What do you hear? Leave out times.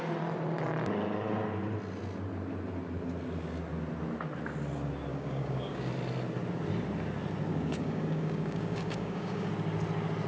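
Nissan S13 drift cars' engines revving up and down hard through drifts, with tires screeching and skidding.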